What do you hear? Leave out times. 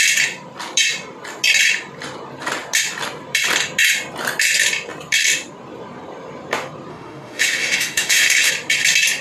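Slate pencils dropped into an empty iron kadai, clicking and clattering on the metal.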